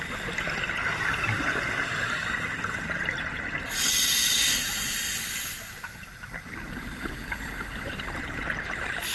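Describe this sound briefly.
Scuba diver breathing through a regulator underwater.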